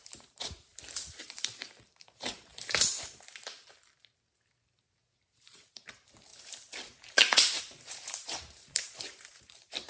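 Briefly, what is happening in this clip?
Hands squeezing, pressing and stretching a large lump of slime with clay mixed in.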